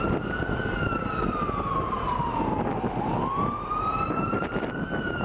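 An emergency vehicle's siren wailing, rising and falling slowly about every three seconds, over steady city street traffic noise.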